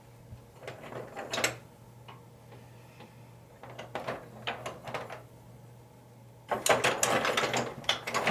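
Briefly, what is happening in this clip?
Handling noise from camera gear being adjusted while the shot is reframed: three bursts of mechanical clicking and rattling.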